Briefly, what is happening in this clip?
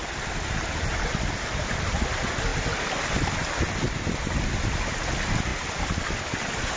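Shallow rocky stream running over stones, with water pouring from a small cascade through a stacked-stone wall. Wind rumbles on the microphone in gusts.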